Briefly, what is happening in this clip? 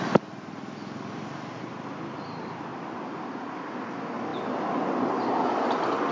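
Steady outdoor background noise.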